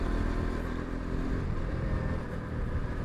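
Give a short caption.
Bajaj Pulsar RS 200's single-cylinder engine running as the bike is ridden, its pitch rising and falling with throttle and gear changes.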